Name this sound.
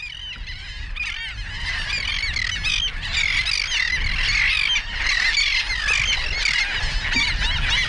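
bird flock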